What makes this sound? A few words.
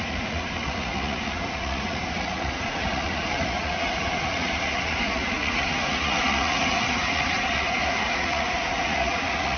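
steam train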